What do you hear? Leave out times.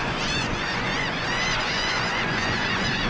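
A large flock of shorebirds, ruddy turnstones and red knots, calling in flight.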